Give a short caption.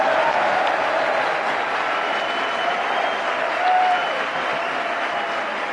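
Applause from a large audience filling an auditorium, starting just after the speaker is called to the stage.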